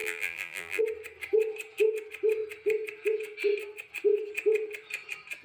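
Coucal (bubut) giving its deep hooting call: a series of about a dozen low, even hoots at roughly two a second, with a short break near the end. A fast, regular high ticking and chatter runs behind the hoots.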